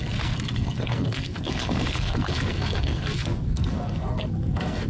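Hooked porgy (scup) splashing at the surface and being swung into a boat, with many short splashes, knocks and clicks of handling over a steady low hum. About four seconds in, a faint distant voice comes over a loudspeaker: a party boat announcing the fishing regulations.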